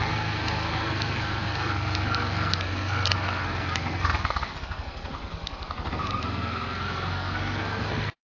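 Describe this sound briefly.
An engine running steadily, with its pitch shifting a few times and a few sharp clicks over it.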